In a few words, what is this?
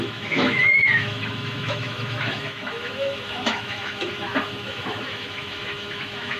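frying food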